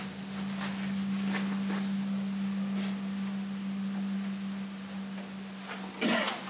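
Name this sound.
room tone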